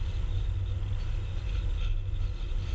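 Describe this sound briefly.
Car driving along an open road, heard from a camera mounted low on the outside of the car: a loud, steady low rumble of wind and road noise.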